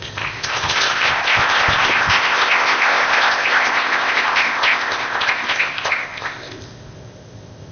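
Audience applauding, a dense patter of many hands that starts just after the opening and dies away about six and a half seconds in.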